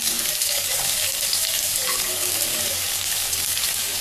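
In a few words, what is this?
frying food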